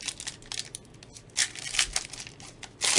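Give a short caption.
Foil trading-card packs being torn open and crinkled by hand, in four spells of tearing and crackling with quieter gaps between.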